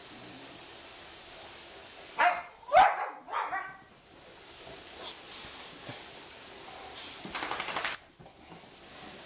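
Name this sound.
dog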